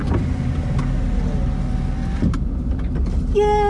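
Low, steady engine drone heard from inside a car on a ferry's car deck, with a few light clicks. About three and a half seconds in comes a short, loud tone that bends down in pitch.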